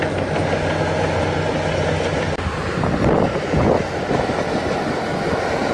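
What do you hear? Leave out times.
Crawler bulldozer working: its diesel engine runs steadily under load over a continuous clanking rattle from the steel tracks.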